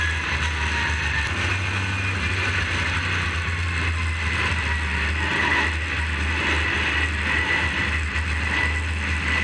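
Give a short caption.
Onboard sound of a racing modified's carbureted engine running hard at speed, its pitch rising on the straights and falling as it lifts for the corners, over and over.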